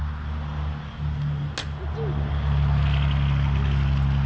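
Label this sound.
engine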